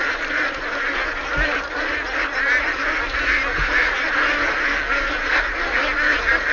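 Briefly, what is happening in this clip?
A large flock of domestic ducks quacking continuously, many calls overlapping into a dense chorus.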